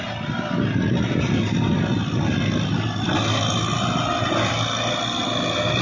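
Farm tractor's diesel engine running steadily under load as it pulls a disc plough through dry soil, with a rough rumble under the engine note. The higher part of the engine sound grows stronger about three seconds in.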